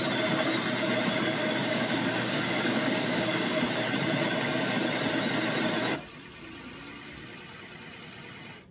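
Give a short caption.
Spinn Pro coffee maker running through its brew cycle.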